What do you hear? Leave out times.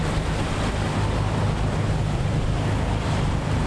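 A party fishing boat's diesel engines drone with a steady low hum over rushing water and waves.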